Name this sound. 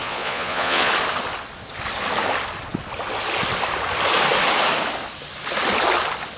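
waves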